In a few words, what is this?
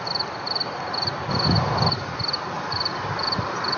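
cricket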